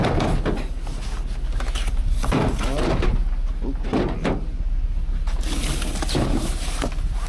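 Scattered knocks and thuds over a low steady hum, from a package being set down and a cargo van's door being worked.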